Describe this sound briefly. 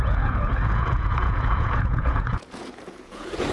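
Traxxas Slash 4x4 radio-controlled truck's electric motor whining and its tyres churning and scraping through fresh snow, in uneven surges.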